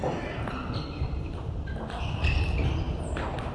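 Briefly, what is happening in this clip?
Table tennis ball knocking off bats and the table in sharp, scattered clicks, with short high squeaks among them and the echo of a large sports hall.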